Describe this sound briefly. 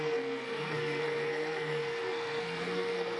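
2005 Bissell PowerTrak Revolution upright vacuum cleaner running steadily on carpet: a constant high motor whine over rushing air, with a lower hum that wavers slowly. The vacuum has been repaired and now runs.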